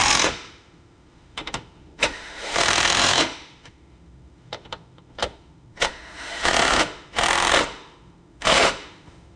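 Cordless impact driver with a socket hammering 10 mm bolts tight, in five short bursts of about half a second each, the first stopping just after the start and the others about 2.5, 6.5, 7.2 and 8.5 seconds in. Small clicks come between the bursts.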